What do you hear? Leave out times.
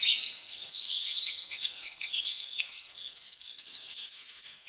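Songbirds singing: rapid high trills and chirps overlapping almost throughout, with a quieter patch and a few brief breaks.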